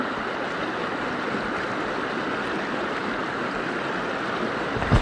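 River water rushing steadily, with a single low thump about five seconds in.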